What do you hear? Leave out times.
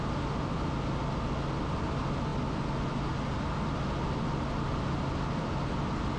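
Helicopter in flight: loud, unchanging engine and rotor noise with a steady low hum.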